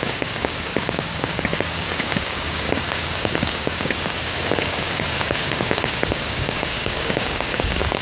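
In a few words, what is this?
rain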